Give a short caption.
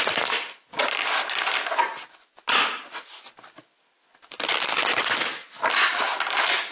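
A deck of tarot cards being shuffled by hand.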